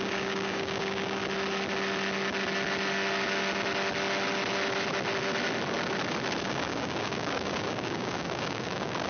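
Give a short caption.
25 hp Evinrude outboard motor pushing a small aluminum boat at speed.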